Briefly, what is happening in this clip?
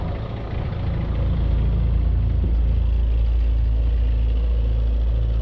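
Renault G300 fire truck's diesel engine idling steadily at about 600 rpm, with an even, rhythmic low throb.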